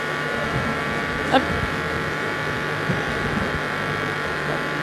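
Steady electrical buzz and hum from the stage sound system, with one faint click about one and a half seconds in.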